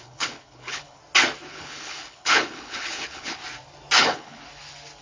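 A series of about seven short, rough scrapes from masonry work on a hollow-block wall, the loudest near the start and about three and a half seconds in.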